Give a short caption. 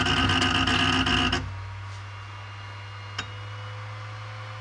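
Creality Ender 5 Pro's Z-axis stepper motor grinding with a steady multi-tone buzz, straining against a Z axis that is locked with the bed all the way up near the extruder.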